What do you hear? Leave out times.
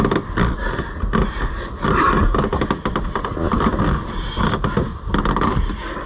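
Two grapplers scuffling in a car's back seat: irregular rubbing and shuffling of bodies against the seat upholstery, with frequent knocks and bumps against the car's interior.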